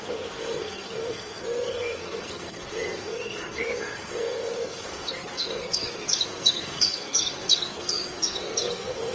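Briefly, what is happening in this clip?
Wild birds singing.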